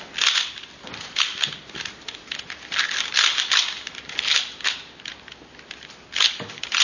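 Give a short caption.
A 3x3 Rubik's cube being turned rapidly by hand.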